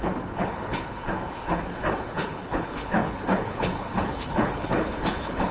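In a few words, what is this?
steam train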